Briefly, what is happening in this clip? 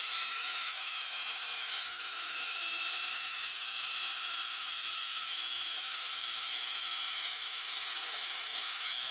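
Angle grinder cutting into a steel bracket held in a bench vise: a loud, steady motor whine with harsh grinding, its pitch dipping slightly now and then as the disc bites into the metal.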